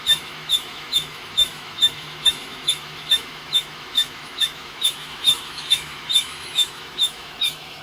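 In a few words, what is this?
coffee roaster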